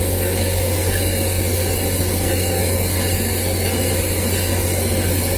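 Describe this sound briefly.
Diesel engine of NJ Transit GP40PH-2B locomotive 4218 running with a loud, steady low drone. This is the noise the uploader took as the sign that this unit was the cause of the train's breakdown.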